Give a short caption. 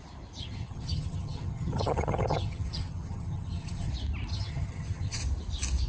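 Small birds chirping again and again in the background.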